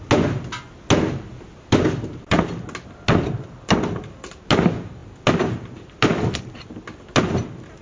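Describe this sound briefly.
A large kitchen knife chopping oxtail through the bone on a wooden chopping board.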